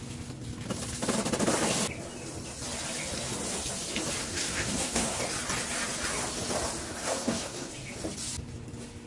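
Garden hose spraying water onto a car, a loud gush about one and a half seconds in and then a lighter spray that stops about eight and a half seconds in.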